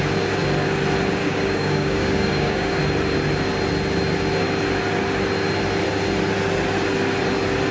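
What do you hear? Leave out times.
Vacuum cleaner motors running steadily while an upright vacuum is pushed back and forth over carpet.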